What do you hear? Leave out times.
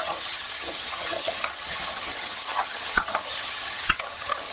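Metal ladle stirring and scraping chicken, peppers and onion in a stainless steel frying pan while the sauced food sizzles. A steady frying hiss runs under irregular sharp clinks of the ladle against the pan.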